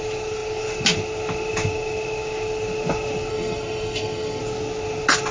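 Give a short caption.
A faint steady hum with a few short, sharp clicks or taps.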